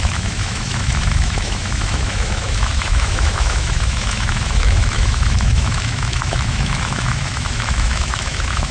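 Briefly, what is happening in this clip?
Heavy rain falling steadily, with many small drop ticks close to the microphone over a low rumble.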